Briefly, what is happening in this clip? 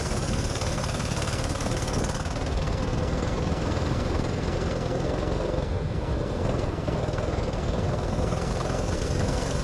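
Rental go-kart engine running steadily at racing speed, heard from a helmet-mounted action camera with wind rushing over it.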